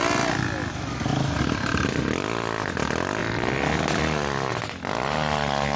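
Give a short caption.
Dirt bike engines revving in a mud bog, the revs wavering up and down.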